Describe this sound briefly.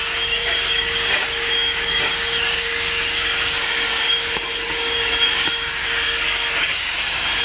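Handheld car vacuum cleaner, powered from the car's cigarette-lighter socket, running steadily with a motor hum and a thin high whine as its nozzle is worked over the seat and floor mat.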